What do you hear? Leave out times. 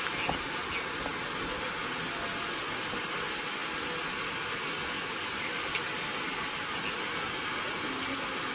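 Steady hissing background noise picked up by a body-worn camera's microphone outdoors.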